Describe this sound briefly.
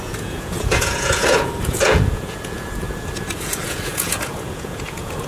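Wood fire of thin branches burning in a steel-drum stove.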